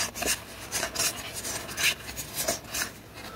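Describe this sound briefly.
Magic: The Gathering trading cards being slid one past another in the hand while flipping through a pack: a soft run of short, irregular rubbing swipes and flicks.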